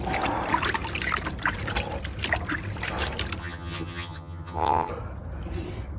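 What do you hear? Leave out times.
Ice water in a clawfoot bathtub trickling and lightly splashing as a person sitting in it shifts and moves their arms, with many small drips and ticks of water.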